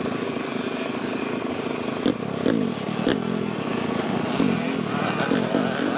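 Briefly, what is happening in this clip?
Dirt bike engines running and revving, the pitch rising and falling again and again with throttle and gear changes.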